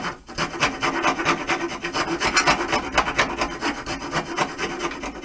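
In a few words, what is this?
file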